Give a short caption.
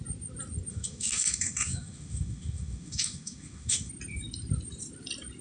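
Hands gutting a freshly caught tilapia on a wooden board, pulling out its gills and innards: scattered small clicks and scrapes, a few sharper ticks, over a low rumble.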